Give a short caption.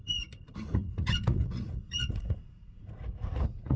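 Brake pedal of a 1955 Chevrolet 6100 truck being pumped to bleed the brakes.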